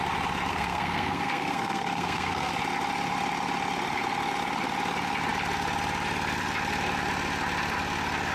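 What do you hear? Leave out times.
Zubr 15 hp mini tractor's diesel engine running steadily under load as it drives a rear rotary tiller through garden soil.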